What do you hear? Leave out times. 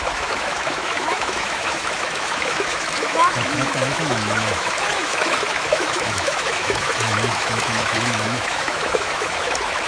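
Shallow rocky river running: a steady rush of water flowing over stones.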